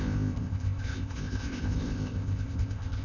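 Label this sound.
car engine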